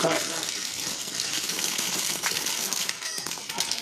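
Rapid clicking and rattling of plastic B-Daman marbles being fired and clattering across a hard plastic battle board, knocking small plastic targets about, with voices chattering behind.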